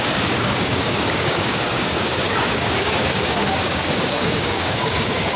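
Steady rush of running water, an even hiss that holds at one level throughout.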